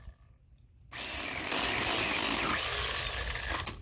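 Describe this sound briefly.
Greenworks 40 V cordless electric pole chainsaw running and cutting into a fallen tree limb, a whirring motor and chain noise.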